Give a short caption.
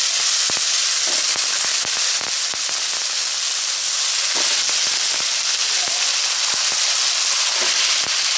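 Raw potato cubes frying in hot oil in a karahi: a steady loud sizzle.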